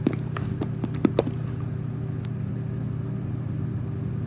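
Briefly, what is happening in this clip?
Homemade slime being handled in a small plastic container.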